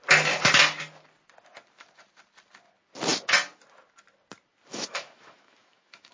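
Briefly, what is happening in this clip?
A spanner clinking and knocking on bolts and the moped's steel frame while a tightly done-up bolt is worked loose: a scattered series of short, sharp metallic knocks.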